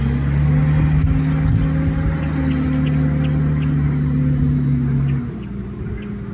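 An engine running at a steady, unchanging pitch, its note stopping about five seconds in, over a low wind rumble on the microphone.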